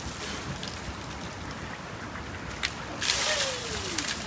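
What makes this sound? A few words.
water splash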